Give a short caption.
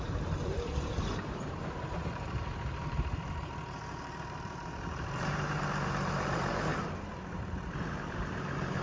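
A vehicle's engine running steadily as it drives across a field.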